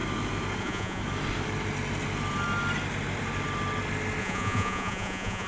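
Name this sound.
reversing alarm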